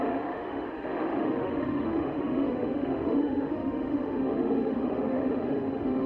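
Loud, rough jet noise from a Sukhoi Su-30 fighter's twin turbofan engines during a display manoeuvre, its deep rumble dropping a little lower in pitch partway through.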